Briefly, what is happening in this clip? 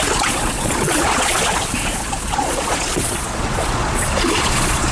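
Canoe paddles dipping and pulling through calm water in irregular strokes, with splashes and drips, over a steady high-pitched hiss.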